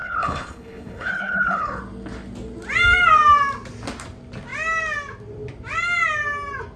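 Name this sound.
cat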